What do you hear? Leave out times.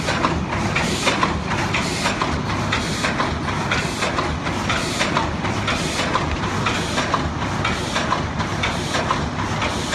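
ZBJ-NZZ middle-speed paper cup forming machine running.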